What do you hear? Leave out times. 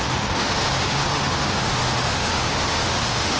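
Steady rain falling on trees and a street.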